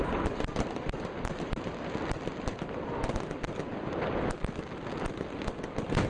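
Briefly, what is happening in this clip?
Fireworks display going off overhead.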